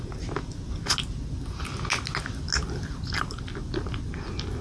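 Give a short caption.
Close-miked chewing of a small green jelly candy: scattered soft, wet mouth clicks.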